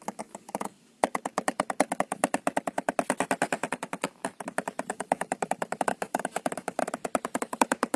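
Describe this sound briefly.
Wooden drumsticks striking a rubber drum practice pad in a steady stream of fast strokes.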